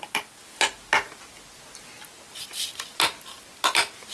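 A husky chewing a green chew stick toy: sharp, irregular clicks of teeth biting on the toy, three in the first second and a half, then a pause, then a quicker run of clicks past the middle.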